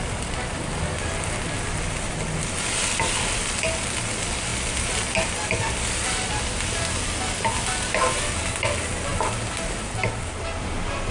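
Chopped onion and garlic sizzling in hot oil in a nonstick wok, stirred with a wooden spoon. The sizzle gets brighter about two and a half seconds in, and the spoon knocks and scrapes against the pan in scattered sharp clicks from then on.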